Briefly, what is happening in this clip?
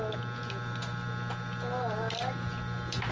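Clicks and knocks of an amplifier circuit board being handled and worked loose from its metal chassis.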